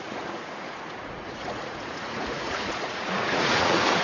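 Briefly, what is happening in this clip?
Ocean surf breaking and washing in.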